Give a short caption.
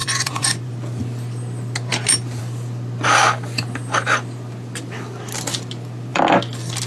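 Sharp metal clicks and scrapes of a pocket watch's snap-on case back being pried at with a fingernail and handled, with the metal chain clinking. The clicks are scattered.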